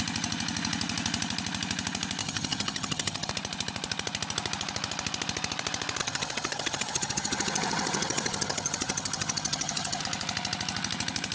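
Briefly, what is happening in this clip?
Walk-behind two-wheel tractor's engine running under load as it pulls a disc plough through the soil, a fast, even popping beat from the exhaust.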